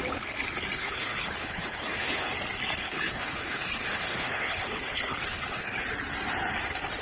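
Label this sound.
pouring water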